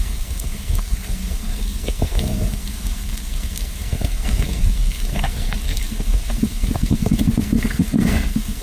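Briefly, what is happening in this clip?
Muffled underwater noise picked up by a camera just below the sea surface: a low, steady rumble of moving water with scattered clicks and knocks.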